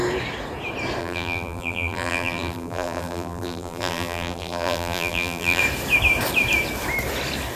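A songbird singing two phrases of quick repeated high chirps, one about a second in and a longer one about five seconds in, over footsteps on a dry, leaf-strewn dirt trail.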